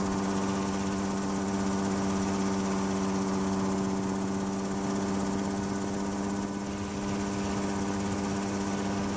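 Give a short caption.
Small engine of the low-flying aircraft that carries the camera, heard close up, running steadily at an even pitch at constant throttle.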